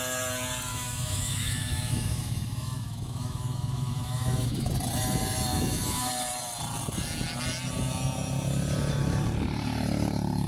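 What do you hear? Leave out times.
Small off-road motorcycle engines of children's pit bikes and a mini motocross bike running and revving, their pitch rising and falling as the throttle is opened and closed.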